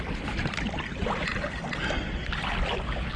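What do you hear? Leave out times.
Shallow water sloshing and splashing in small irregular bursts around a hand holding a sea trout under the surface to release it. A steady wind rumble on the microphone runs underneath.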